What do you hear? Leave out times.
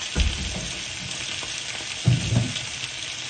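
Groceries being put away: a string of short, dull knocks and thuds as packs of plastic water bottles and carrier bags are set down and stowed in a kitchen cupboard and its door is shut. All of it sits over a steady hiss.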